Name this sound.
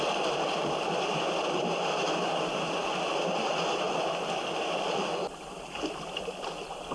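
water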